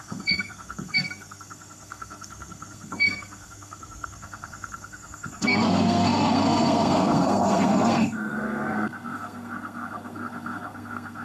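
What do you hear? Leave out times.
Keypad beeps from an Advanced Instruments cryoscope as its buttons are pressed: about fifteen short, high single beeps at irregular intervals over a faint steady hum.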